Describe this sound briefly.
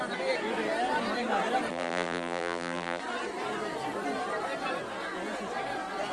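Many women wailing and crying aloud at once in mourning, their overlapping voices rising and falling without letup.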